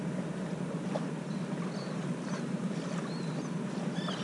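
Yacht underway on open water: a steady rush of wind and water with a low hum under it, and a few faint high chirps about three and four seconds in.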